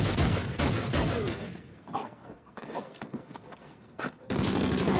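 A shootout with rapid gunfire: a dense volley of shots at the start, scattered single shots after it, and another quick burst of shots near the end.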